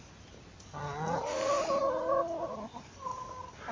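Domestic chicken giving a drawn-out, slightly wavering call of about two seconds, followed near the end by a brief shorter call.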